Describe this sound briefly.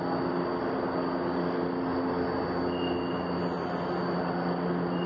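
Metro train standing at an underground station platform: a steady, loud mechanical drone with a low hum of several tones, unchanged throughout.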